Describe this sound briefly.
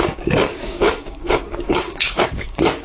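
Close-miked biting and chewing of soft jelly sweets: a fast, uneven run of sharp crisp clicks and mouth smacks.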